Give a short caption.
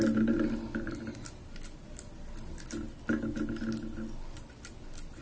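Fingers patting sticky rice-flour dough flat on an oiled tawa: many short, soft wet taps. A low steady hum comes and goes behind them.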